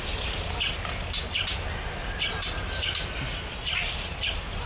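Steady high-pitched drone of insects, with faint scattered clicks.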